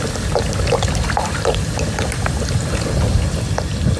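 Coca-Cola poured from a plastic bottle into a hot wok of goat meat, fizzing and bubbling with scattered small pops over a low steady rumble.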